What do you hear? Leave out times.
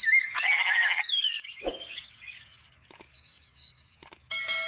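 Sheep bleating, about seven wavering bleats in three bunches spread through the stretch, with quieter gaps between them.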